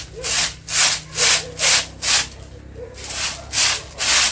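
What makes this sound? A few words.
scraping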